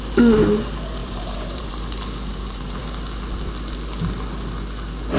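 Sambal with sliced sausages and dried anchovies frying in a pan over low heat, a steady gentle sizzle. There is a brief louder burst of noise near the end.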